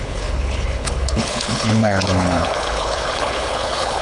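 Pot of callaloo greens steaming on a coal stove: a steady low hiss, with a few light clicks and one short spoken word.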